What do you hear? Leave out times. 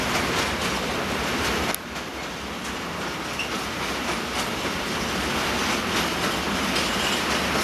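Container freight train's wagons rolling past: a steady rumble of wheels on rail with rapid clattering over the rail joints.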